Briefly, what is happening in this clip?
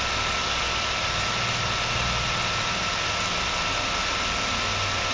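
Steady background hiss with a low hum and a thin, unchanging high whine.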